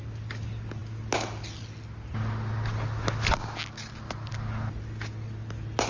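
Cricket bat striking the ball three times, each a sharp crack about two and a half seconds apart, over a steady low hum.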